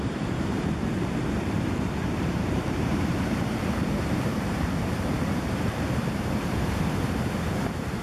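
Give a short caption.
Steady, loud rushing of a high waterfall with about a 100-metre vertical drop. The water is heard from close to the lip as it plunges into the gorge.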